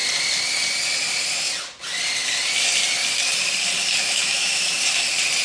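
Small electric blender running as it purees pesto of basil, nuts, garlic and olive oil: a steady motor whine that stops for a moment about two seconds in, then starts again and rises a little in pitch.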